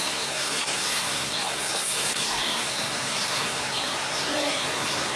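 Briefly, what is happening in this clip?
Outdoor background with small birds chirping on and off, short quick calls over a steady hiss, and a few faint sharp clicks.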